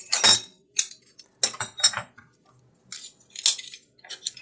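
Sheet-metal heatsink pieces and bolts clinking and clattering against each other as they are picked up by hand and cleared off a workbench mat: a run of irregular metallic clinks, loudest about half a second in and again past the three-second mark.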